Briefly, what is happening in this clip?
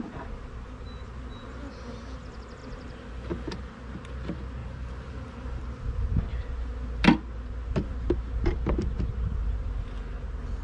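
A honeybee colony humming steadily from an open hive, with scattered sharp wooden knocks and clicks as frames are set down into the hive box.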